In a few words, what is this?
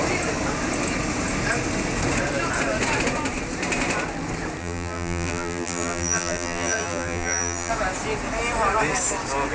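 bus engine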